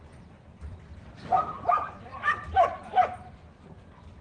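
Young Border collie barking, a quick run of about five or six sharp barks in under two seconds, starting about one and a half seconds in.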